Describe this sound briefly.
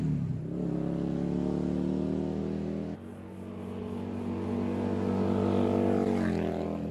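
Yamaha V-Star 650's V-twin through Vance & Hines Short Shots pipes, accelerating through the gears.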